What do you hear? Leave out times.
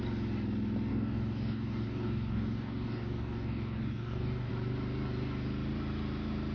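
Quad bike (ATV) engine running as it rides a muddy forest trail.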